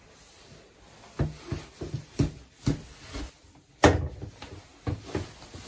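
Sneakers thudding and scuffing on a tile floor as they are put on: a run of soft thuds about two a second, with one louder thud about three and a half seconds in.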